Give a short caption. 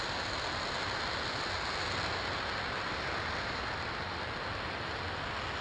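An RS-25 liquid-hydrogen/liquid-oxygen rocket engine firing steadily on a test stand.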